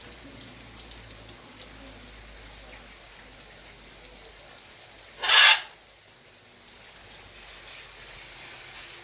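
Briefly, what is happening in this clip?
A shower of water spraying down on a wire-mesh aviary, making a steady hiss with a patter of drops.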